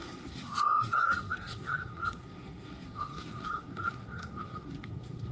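Two short phrases of clear whistled notes, a rising note then a run of short notes at about the same pitch, between about a half and four and a half seconds in, over faint rustling and footsteps in leaf litter.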